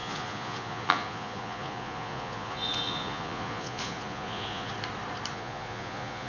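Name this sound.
ribbon cartridge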